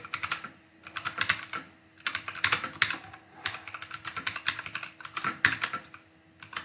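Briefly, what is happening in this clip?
Typing on a computer keyboard at about 59 words per minute: quick runs of key clicks broken by short pauses.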